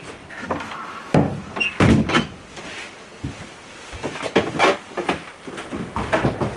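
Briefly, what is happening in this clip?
Footsteps on wooden stairs and knocks from a small wooden cupboard door being opened, with rustling as something soft is pulled out; the knocks come irregularly, in clusters, through the whole stretch.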